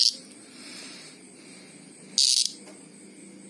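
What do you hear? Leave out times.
Green grocer cicada screaming.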